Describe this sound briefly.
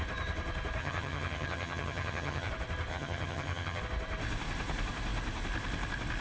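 Hovering military helicopter heard from just below it on the rescue hoist: a steady, loud rotor chop and turbine whine with downwash blowing past.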